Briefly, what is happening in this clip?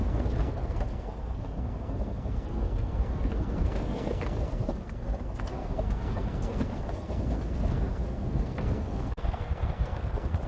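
Car driving on a gravel road: steady tyre noise over loose gravel with the engine's rumble underneath.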